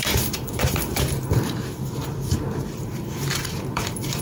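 A deck of tarot cards being shuffled by hand: soft, irregular slaps and clicks of cards against each other, with a louder pair of knocks near the end as the deck halves come together.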